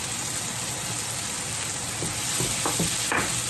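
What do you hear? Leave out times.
Diced onion and garlic sizzling as they sauté in a nonstick frying pan, stirred with a wooden spatula that knocks against the pan a few times.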